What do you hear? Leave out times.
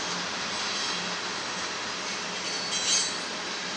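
Freight cars of a Union Pacific manifest train (tank cars, boxcars, a covered hopper) rolling past on steel wheels, a steady rumble of wheels on rail that slowly eases.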